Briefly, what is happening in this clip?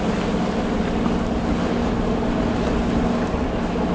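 Dive boat's engine running steadily as it motors past, with water rushing from its wake and wind on the microphone.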